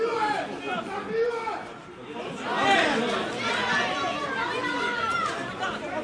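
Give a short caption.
Several men's voices talking and calling out over one another, the chatter of spectators at the touchline; the words are not made out.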